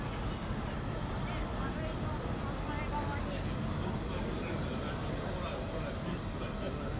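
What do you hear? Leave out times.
Busy night-street ambience: voices of people talking at outdoor bar tables over a steady low rumble of city noise.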